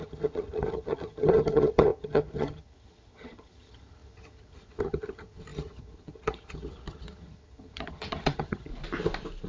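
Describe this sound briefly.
Clicks, knocks and scrapes of a screwdriver and hands working at seized, rusty screws on the metal case of a Facit C1-13 mechanical calculator. They come in irregular clusters.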